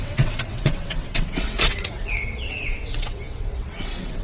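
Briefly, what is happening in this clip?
Small birds chirping a few times, short high chirps, over scattered light clicks and rustles.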